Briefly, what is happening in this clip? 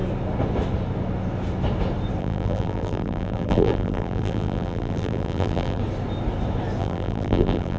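Mizushima Rinkai Railway MRT300 diesel railcar running, with a steady low engine hum and occasional sharp clicks of the wheels over rail joints.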